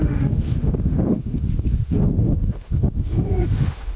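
Wind rumbling and buffeting on the microphone, with rustling and handling noise, broken by a few short vocal sounds from a person that fall in pitch: one just at the start, one about a second in and one near the end.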